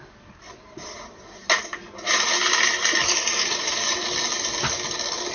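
Electric paper shredder starting up about two seconds in and running steadily as it shreds paper, heard through laptop speakers.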